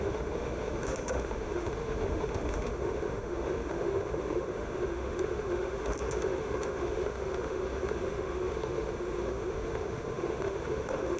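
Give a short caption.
Mountain bike rolling along a brick-paved path, picked up through the handlebar-mounted camera.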